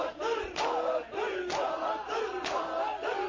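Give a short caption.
Crowd of men performing matam.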